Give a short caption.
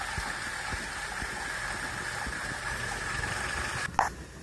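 Steady rush of water: muddy storm runoff flowing down a street.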